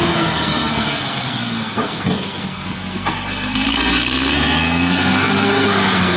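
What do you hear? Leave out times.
Caterpillar D6R XL crawler bulldozer's diesel engine running steadily while it pushes earth.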